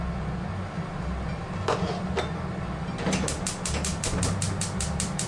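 Gas hob burner's spark igniter clicking rapidly, about six clicks a second for nearly three seconds, then stopping as the burner lights. Two single light knocks come a little before it.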